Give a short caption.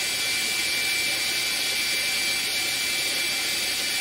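Steady background hiss with a thin, high, steady whine through it; no distinct events.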